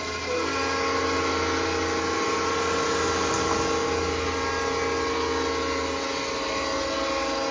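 ESU sound decoder in a G-scale AristoCraft Dash-9 model locomotive sounding a long diesel horn blast, several notes held together, starting about half a second in and stopping just before the end. Under it runs the decoder's steady diesel engine sound, which the owner finds closer to an EMD 16-645 than to the Dash-9's own engine.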